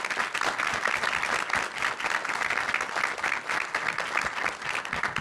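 Audience applauding, many pairs of hands clapping in a dense, steady patter.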